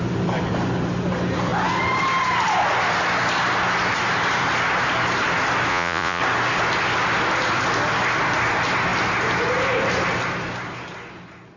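Hand applause from a group of people, with a few voices, over a steady low electrical hum. It fades out near the end.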